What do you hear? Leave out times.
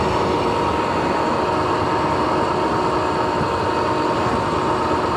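Sur-Ron X electric dirt bike cruising at speed: a steady motor and drivetrain whine over road and wind noise.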